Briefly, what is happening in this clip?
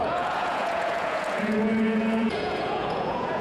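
Indoor basketball arena: a crowd of spectators shouting and calling out, with a basketball being dribbled on the hardwood court.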